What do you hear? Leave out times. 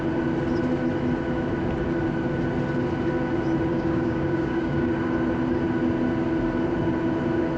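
Steady cabin hum of a Boeing 737-700's CFM56-7B jet engines at idle while the airliner taxis: a few fixed whining tones over a low rumble, with no change in pitch.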